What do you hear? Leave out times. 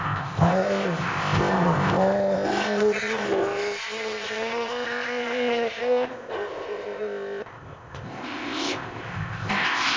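Rally cars at full throttle passing one after another on a snowy special stage. The engines rev hard, their pitch climbing repeatedly as each car accelerates, with a few sudden breaks in the sound.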